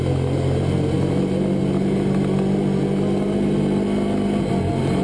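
Can-Am off-road vehicle's engine running at a steady pitch under way on a dirt track.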